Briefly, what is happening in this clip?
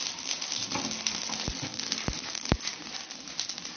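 Dry grain rustling and crackling in a hot iron pan as it is stirred and roasted over a wood fire, in long stretches of dense hiss with a few sharp clicks.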